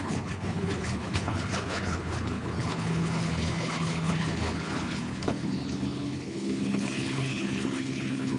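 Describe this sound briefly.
A wooden marking gauge scraping along a plank as the cutting lines are scribed, over a steady engine hum that shifts in pitch a couple of times.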